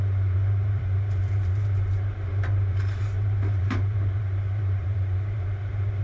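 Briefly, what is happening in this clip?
Kitchen sounds at a gas stove: a steady low hum.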